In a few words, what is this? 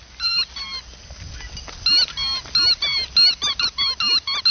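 squeaky toy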